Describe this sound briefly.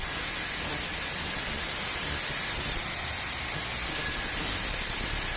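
Electric angle grinder with a thin cutting disc running at speed and cutting through a small hand-held metal engine part, a steady loud hiss.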